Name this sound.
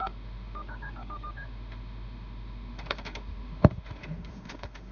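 dialing tones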